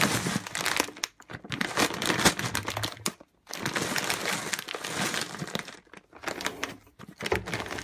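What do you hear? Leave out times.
Plastic candy bags crinkling and tearing open, in repeated bursts.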